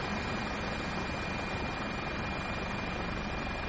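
Steady engine noise: an even rush with a thin, steady high whine through it.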